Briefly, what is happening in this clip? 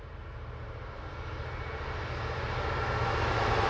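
Class 66 diesel freight locomotive approaching and passing.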